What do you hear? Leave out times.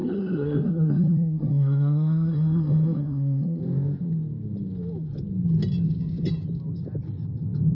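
A car engine revving up and down over and over.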